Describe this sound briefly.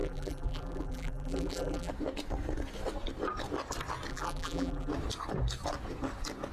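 Close-miked eating of braised marrow bones: wet sucking, smacking and chewing, with many short mouth clicks.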